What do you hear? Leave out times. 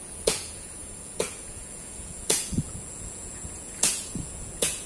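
Steady high-pitched drone of insects in the mangrove.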